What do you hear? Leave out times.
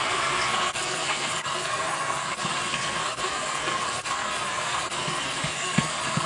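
Tap water running steadily from a bathroom faucet into the sink while a baby bottle is washed under it, with a few light knocks from the bottle and brush.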